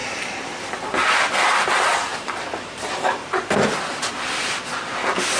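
Paperboard rubbing and sliding as the snug lid of a MacBook Pro retail box is drawn off and the box is handled, with a few light clicks and a knock near the middle as the lid is set down. Faint overall.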